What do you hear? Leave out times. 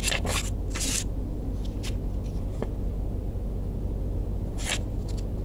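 Paper warranty card and leaflets rustling and flapping as they are flipped through and handled by hand, in short scattered crinkles, over a steady low hum.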